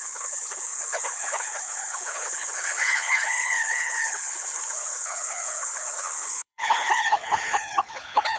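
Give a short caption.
Several gamefowl roosters crowing from the pens, overlapping one another, with clucking in between.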